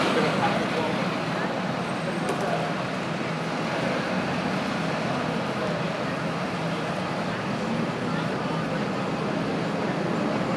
This is a recording made at the Manchester Piccadilly bus station. It was a chilling afternoon, yet, very busy as usual.